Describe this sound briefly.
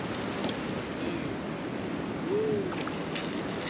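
Steady rush of river water around the boat, with wind on the microphone.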